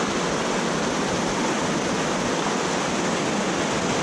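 Steady rushing of a rocky mountain trout stream as it runs over rocks and riffles.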